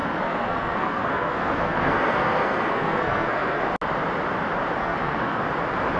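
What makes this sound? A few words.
waterfall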